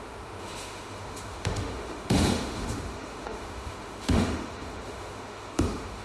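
Four thumps and slaps on training mats as an aikido partner is thrown down and lands, hands and body striking the mat. The loudest comes about two and a half seconds in.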